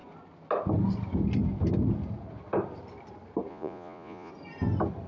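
Irregular sharp wooden knocks and low thuds from a festival procession hauling a large taiko drum on a wooden cart. The thuds come in two spells, the first from about a second in and the second near the end.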